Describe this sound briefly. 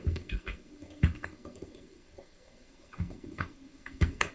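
Computer keyboard keys and mouse buttons clicking as shortcuts are pressed.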